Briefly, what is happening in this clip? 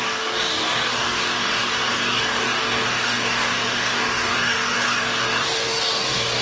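Portable jobsite table saw running with a steady motor whine while ripping African mahogany boards.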